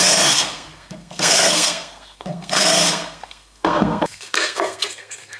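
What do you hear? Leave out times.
Festool cordless drill boring a row of shelf-pin holes in an oak cabinet side through a drilling jig, in many short bursts.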